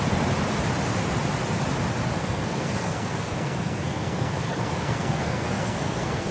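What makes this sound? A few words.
rain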